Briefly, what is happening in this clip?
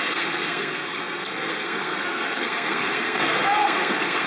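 Small waves washing onto a sandy beach and swirling around boulders: a steady wash of surf that swells slightly a few times.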